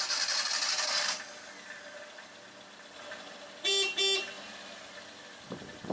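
The 2013 Tiger Truck Star van's 995cc four-cylinder gas engine starts with a loud burst of noise lasting about a second and a half, then idles steadily. About three and a half seconds in, the van's horn gives two short beeps, and a few low thumps follow near the end.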